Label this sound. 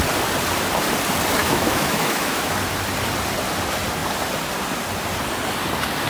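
river water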